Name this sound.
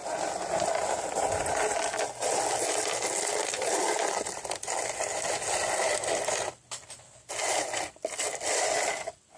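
snack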